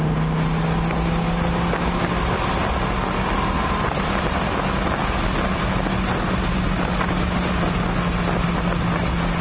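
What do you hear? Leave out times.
Dodge Viper V10 engine pulling on the road.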